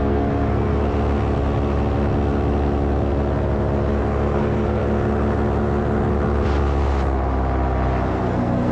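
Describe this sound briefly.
Paramotor engine and propeller running steadily in flight, loud and even.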